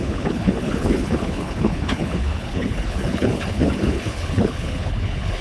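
Heavy diesel machinery running at a worksite: a dump truck tipping its load of sand and a Komatsu PC210 excavator working beside it. The sound is a steady low rumble with irregular knocks and clatter.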